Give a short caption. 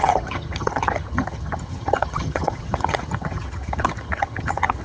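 Staffordshire bull terrier chewing a raw pork trotter: irregular crunching bites and clicks.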